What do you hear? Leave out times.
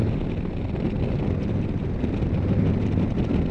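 Harley-Davidson Street Glide's Milwaukee-Eight 107 V-twin engine running steadily while the bike is ridden, with road and wind noise. The engine note shifts in pitch a few times.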